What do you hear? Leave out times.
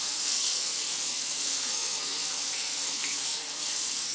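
Bathroom sink tap running, its stream splashing into the basin and over cupped hands as a face is washed.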